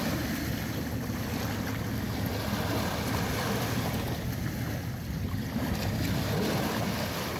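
Small sea waves washing in and breaking at the shoreline, with wind rumbling on the microphone.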